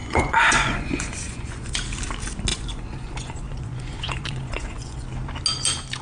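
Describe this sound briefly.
Close-miked eating sounds of rice cakes in sauce: chewing.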